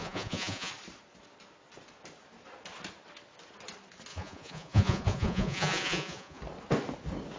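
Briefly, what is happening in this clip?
A dog moving about on a hardwood floor.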